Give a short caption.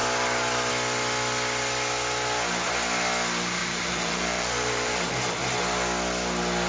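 A motor running steadily with a deep, even hum, its pitch stepping up or down a few times.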